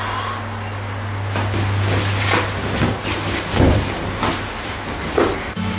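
Bedcovers rustling as a blanket is thrown off and a person gets out of bed, with a dull thump a little before the four-second mark and a sharper one about a second and a half later. A steady low hum fades out partway through.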